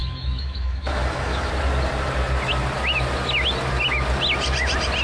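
Small birds chirping, short rising and falling chirps and a quick run of repeated notes, over a steady low rumble.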